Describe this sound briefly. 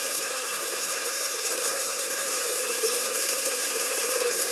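Maxwell Hemmens Max II model marine steam engine running steadily on low steam pressure, about 20–30 psi, with a constant hum and hiss from its loud boiler.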